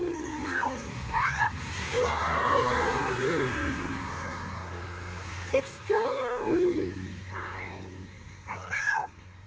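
A young child's voice wailing in imitation of a fire-engine siren: drawn-out 'woooo' cries that rise briefly and then slide down in pitch, three long ones and several shorter ones.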